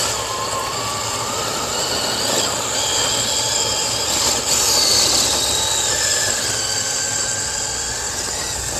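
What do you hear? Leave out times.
Traxxas TRX-4 Sport RC crawler's electric motor and gears whining as it drives over snow and rock, the whine rising and falling in pitch.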